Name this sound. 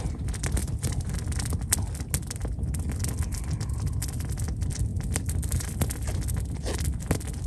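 knife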